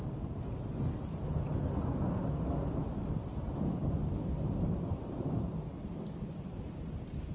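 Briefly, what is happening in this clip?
Long rolling thunder from a huge intracloud spider lightning flash.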